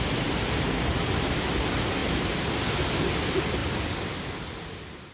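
A steady rushing roar of noise with faint voices beneath it, fading out near the end.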